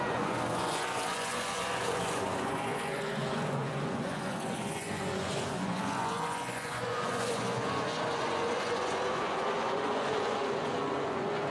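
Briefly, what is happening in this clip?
A pack of late model stock cars racing, their V8 engines rising and falling in pitch as they come off and into the turns. The sound swells and fades several times as the field goes by.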